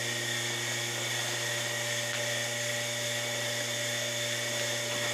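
Steady electric motor hum with a thin high whine, unchanging throughout, and one light click about one and a half seconds in.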